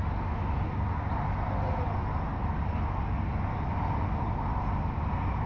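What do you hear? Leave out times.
Steady running noise heard inside a moving electric commuter train on the Bangkok Airport Rail Link: a low rumble from the wheels and running gear with a faint steady whine.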